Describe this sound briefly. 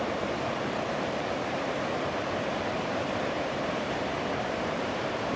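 Steady rushing of whitewater from the Tannforsen waterfall and the rapids below it.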